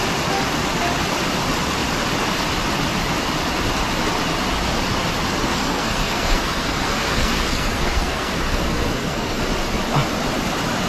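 Small stream rushing over rocks: a steady wash of water noise, a little uneven in the second half.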